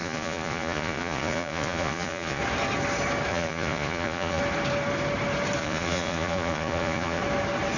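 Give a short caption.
Wood pellet mills running with a loud, steady drone and one even tone, over a constant crackle of freshly pressed wood pellets dropping onto a conveyor belt.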